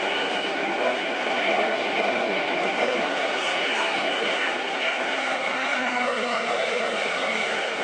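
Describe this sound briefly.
Tokyu 5050 series electric train running into an underground station and braking to a stop, with a loud rumble of wheels on rail.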